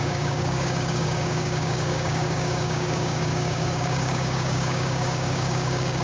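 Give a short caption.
Miniature railway locomotive engine running steadily.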